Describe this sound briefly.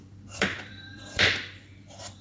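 Kitchen knife shaving the skin off a papaya, a run of irregular short scraping strokes, a few of them sharp and loud, over a faint steady low hum.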